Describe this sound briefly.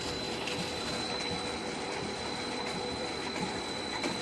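Horizontal flow-wrap (pillow) packing machine running steadily, a continuous mechanical noise with a constant high whine and a fine rapid clatter.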